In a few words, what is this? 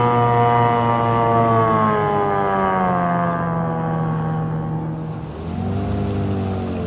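outboard motor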